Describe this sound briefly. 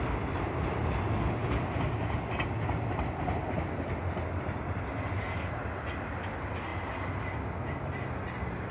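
Freight cars of a long freight train rolling past on the rails: a steady rumble of steel wheels over track, with a faint high wheel squeal at times.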